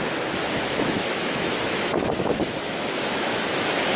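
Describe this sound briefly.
Ocean surf breaking on a sandy beach.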